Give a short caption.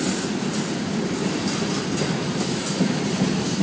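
Freight cars rolling slowly over a steel railroad bridge overhead: a steady rumble of wheels on rail, with high-pitched wheel squeal rising and fading several times and occasional knocks.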